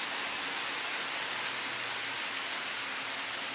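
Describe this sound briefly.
N scale model trains, an E231-series Tokaido Line set among them, running on the layout's track: a steady rushing whir of wheels on rail with a faint motor hum that comes and goes.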